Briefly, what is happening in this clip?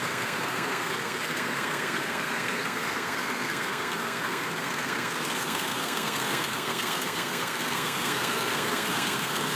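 Heavy rain pouring down steadily onto pavement and ground in a thunderstorm downpour.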